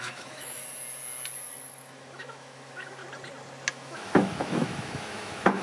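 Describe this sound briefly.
Hollow-chisel mortiser cutting a square mortise in a hardwood rail: the motor runs while the auger bores and the square chisel is plunged in, with intermittent high-pitched squeals and sharp knocks.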